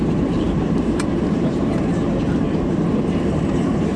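Cabin noise of a Boeing 737-800 taxiing after landing, heard from a window seat over the wing: its CFM56 engines at idle and the airflow through the cabin make a steady, even rumble.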